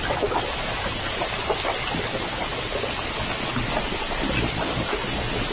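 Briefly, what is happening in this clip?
Underwater hydrophone audio of southern resident killer whales.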